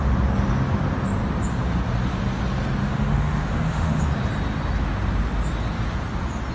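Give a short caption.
Steady low rumble of town traffic.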